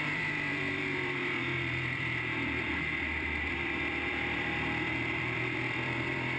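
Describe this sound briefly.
Modified race car's V8 engine heard from inside the cockpit, loud and steady, its pitch climbing under throttle and dropping back in long repeating cycles as the car laps the track.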